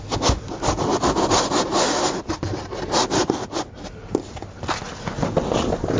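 A carpeted OSB floor panel being shifted and lowered into place inside an inflatable boat: irregular rubbing and scraping of the board and carpet against the boat and the other panel, with many sharp knocks.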